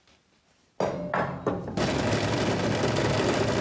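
About a second of near silence, then a few sharp knocks and a bench drill press motor starting up and running steadily, with a low hum.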